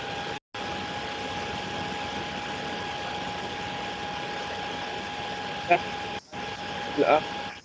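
Steady hiss with a constant high whine over a video-call line, cut by three brief audio dropouts. A voice reading comes through only as faint fragments near the end, not clear enough to follow.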